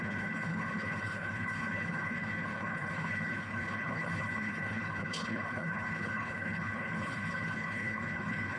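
Thermomix food processor's motor running steadily at speed 4, mixing a thick cake batter of flour, butter, yogurt, eggs and sugar, with one short click about five seconds in.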